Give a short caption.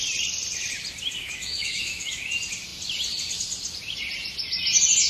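Outdoor nature sound of small birds chirping over a steady high insect hum, thin and with no low end.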